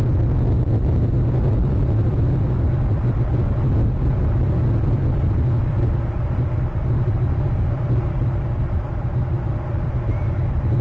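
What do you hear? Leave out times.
A steady low rumble, unbroken throughout.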